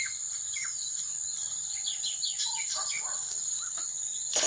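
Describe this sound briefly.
Birds chirping and calling over a steady high-pitched insect drone.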